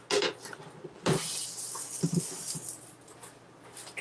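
A metal pan and lid clattering as they are handled. About a second in there is a sharp knock, followed at once by a hiss that fades out over about two seconds, then a couple of low clunks.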